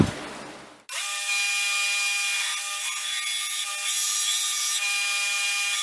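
Belt grinder running with a steady whine while a forged steel kukri blank, made from a farrier's rasp, is held against the abrasive belt to rough in its profile, adding a grinding hiss. The grinder sound starts about a second in.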